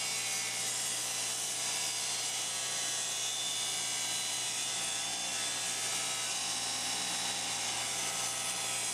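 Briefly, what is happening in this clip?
Table saw ripping a thin wooden strip along the fence, the blade cutting with a steady high hiss.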